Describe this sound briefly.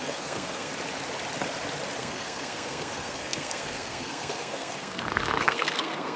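Small rocky stream running over stones, a steady rush of water.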